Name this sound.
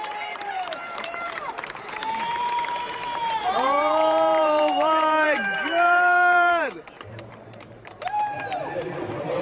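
voices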